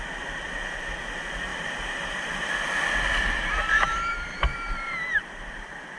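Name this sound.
ocean surf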